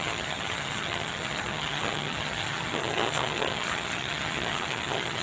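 Steady outdoor background hiss, with a few faint soft sounds about two and a half seconds in.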